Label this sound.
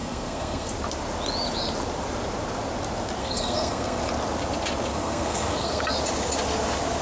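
bird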